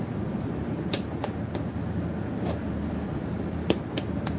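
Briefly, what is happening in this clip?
A steady hum under a handful of light, sharp clicks and taps from hands handling wax strips on a bare arm during waxing.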